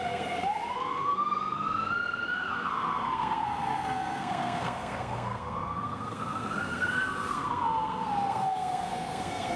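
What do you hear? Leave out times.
Engine and street noise as the Mercedes-Benz Atego fire engine leaves its station.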